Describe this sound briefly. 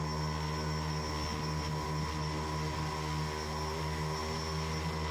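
Tricopter's electric motors and propellers running with a steady, loud whine.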